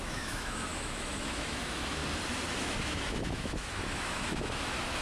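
Wind rushing over the microphone of a camera on a moving bicycle, a steady noise with a few harder low buffets about three to four and a half seconds in.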